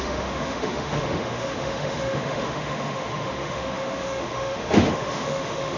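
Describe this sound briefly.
Vehicle noise from an SUV moving slowly and pulling up.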